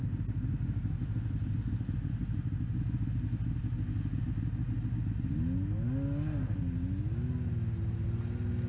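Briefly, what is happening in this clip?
Snowmobile engine running steadily close to the microphone.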